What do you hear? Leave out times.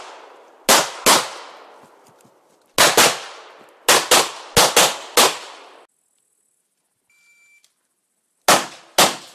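Pistol shots fired in quick pairs and fast strings, the double taps of practical shooting.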